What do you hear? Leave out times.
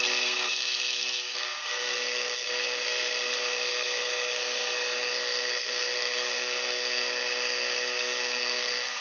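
Milling machine cutting aluminum with a large 2-flute end mill: a steady whine and hum with a loud hiss of the cut, in several passes that ease off briefly between them.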